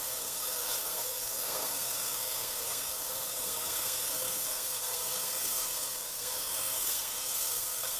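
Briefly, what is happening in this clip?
Oxy-acetylene cutting torch cutting steel.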